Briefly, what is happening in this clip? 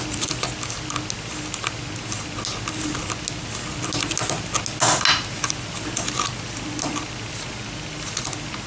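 Hook pick and tension wrench working the serrated pins of an Assa six-pin pin-tumbler lock cylinder: small, irregular metallic clicks and scrapes as the pins are lifted and set.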